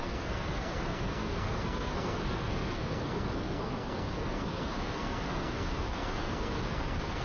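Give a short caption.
Steady rushing noise of waves breaking along the beach, mixed with wind on the microphone.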